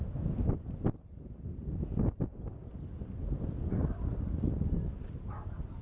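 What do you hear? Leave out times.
Wind buffeting the microphone of a camera riding on a moving bicycle, a dense low rumble.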